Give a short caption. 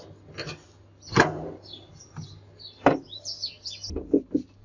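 Hands working at the door opening of a front-loading washing machine: irregular knocks, clicks and rubbing as parts are handled and fitted.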